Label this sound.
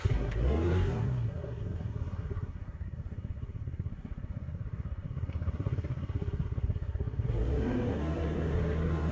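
motorcycle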